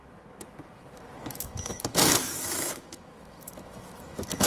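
Cordless driver running in two short bursts, about two seconds in and again near the end, backing T15 Torx screws out of a plastic wheel well liner.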